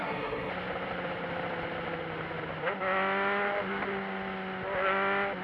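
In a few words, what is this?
vehicle engine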